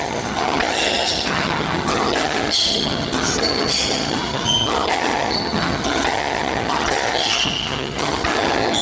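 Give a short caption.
A squash rally: the ball hit by racquets and smacking off the court walls again and again, with short high squeaks of players' shoes on the wooden floor.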